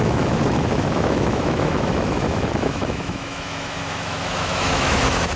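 Wind buffeting and road noise at speed through an open car window, then about halfway through the steady note of a car engine comes up out of it and grows louder toward the end as the 2003 Infiniti G35, a 3.5-litre V6, runs alongside.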